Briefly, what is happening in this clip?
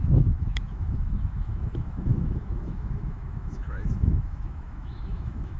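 Wind buffeting the microphone.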